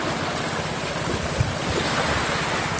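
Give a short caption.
Small waves lapping and washing over a rocky, pebbly shoreline.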